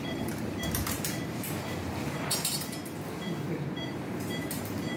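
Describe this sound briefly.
Operating-theatre patient monitor beeping at a regular beat, over a steady background of room noise, with scattered light clicks and clinks.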